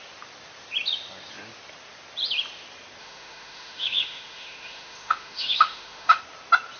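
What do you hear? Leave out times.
Turkey yelping.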